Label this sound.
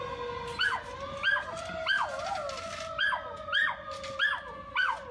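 siren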